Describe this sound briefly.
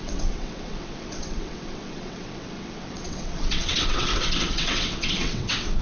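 Typing on a computer keyboard in several quick bursts, with scattered single clicks before and after.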